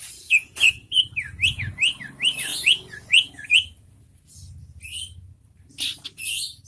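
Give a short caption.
Sirtu (pied triller) singing.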